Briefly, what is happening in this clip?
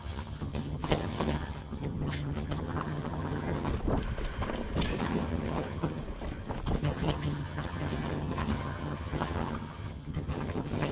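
Titanium hardtail mountain bike descending a dirt singletrack: wind rushing over the microphone, knobby tyres rolling over dirt and dry leaves, and many sharp rattles and knocks from the bike over bumps.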